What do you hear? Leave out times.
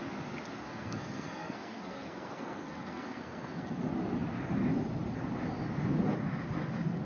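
Outdoor road-traffic noise.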